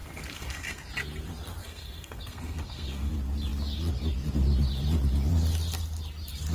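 Low hum of a hummingbird hawk moth's wings as it hovers at petunia flowers. The hum swells about three seconds in and fades just before the end, with faint bird chirps behind it.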